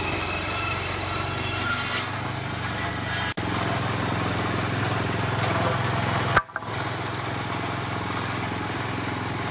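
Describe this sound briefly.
Circular saw blade of a combination horizontal bandsaw sawmill ripping wooden planks, with the machine running steadily throughout. It cuts in three louder, higher-pitched bouts as boards are pushed through.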